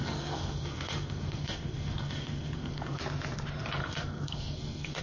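Black heat transfer vinyl being weeded by hand, the waste peeling off its sticky carrier sheet in scattered sharp ticks and crackles, the loudest about a second in. A faint steady low hum sits underneath.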